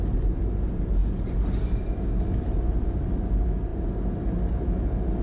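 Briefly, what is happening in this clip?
Inside a moving car: steady low road and engine rumble with tyre noise.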